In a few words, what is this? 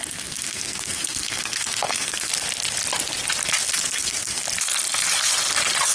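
frying eggs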